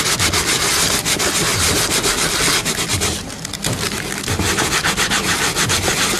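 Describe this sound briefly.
Hand-sanding Rage Gold lightweight body filler (Bondo) over a fiberglass panel with a sheet of sandpaper: fast back-and-forth rasping strokes.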